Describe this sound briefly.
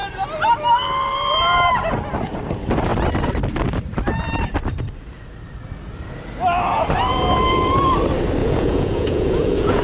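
On-ride sound of a Premier Rides SkyRocket II roller coaster: wind rushing over the microphone and the train rumbling on the track.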